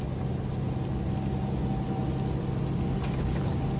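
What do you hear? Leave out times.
Steady low drone of a semi truck's diesel engine and road noise heard inside the cab while cruising at highway speed.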